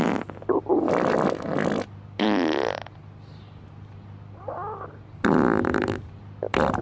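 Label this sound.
fart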